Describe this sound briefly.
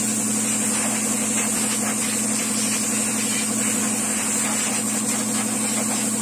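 Electric air compressor running steadily while compressed air hisses from a hose nozzle, blowing water out of a washed audio mixer.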